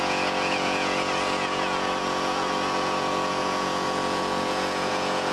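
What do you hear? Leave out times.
Air-powered polisher with a foam pad running steadily on a motorcycle's painted fairing: a constant mechanical whine made of several steady tones, with no change in speed.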